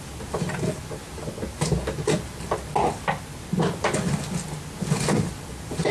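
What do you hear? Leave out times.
Hands rummaging through craft supplies while searching for a jar of gesso: scattered knocks, clicks and rustling as containers are picked up and set down.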